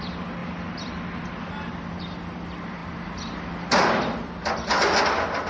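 A sudden loud scraping noise about three and a half seconds in, in two bursts, over a faint steady hum and a few faint high chirps.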